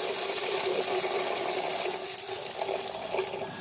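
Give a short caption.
Kohler Dexter urinal flushing.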